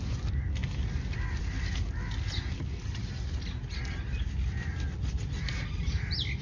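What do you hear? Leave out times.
Birds chirping and calling in scattered short notes.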